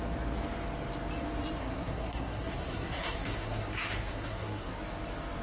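Glazed ceramic bowls being set onto kiln shelves while the kiln is loaded for the glaze firing: a few light, sparse clicks and clinks, the loudest about three and a half seconds in, over a faint steady hum.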